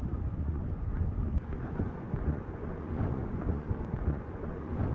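Steady low rumbling noise that rises and falls unevenly, with no speech.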